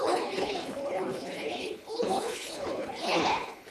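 A group of young children's voices at once, chattering and calling out over one another.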